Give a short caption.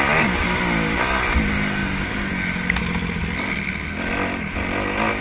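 Dirt bike engines running and revving, rising and falling in pitch as the throttle opens and closes.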